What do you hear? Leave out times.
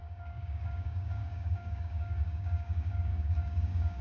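Shikoku Tosa 'Toki no Yoake no Monogatari' tourist train of KiHa 185-series diesel railcars approaching and passing a level crossing.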